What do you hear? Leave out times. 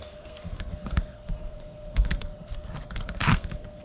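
Handling noise picked up by a small FPV drone's onboard camera: irregular clicks, knocks and rustles as the drone is picked up and carried.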